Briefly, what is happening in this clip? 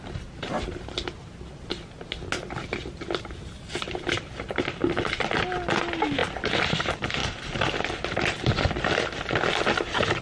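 Wrapping paper crinkling and tearing as a gift-wrapped box is unwrapped.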